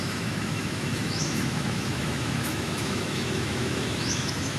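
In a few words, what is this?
outdoor ambience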